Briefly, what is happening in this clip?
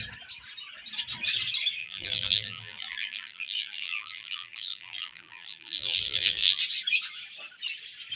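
A flock of budgerigars chirping and chattering together, coming in busy bursts with a few brief lulls.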